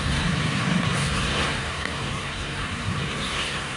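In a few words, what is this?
frying food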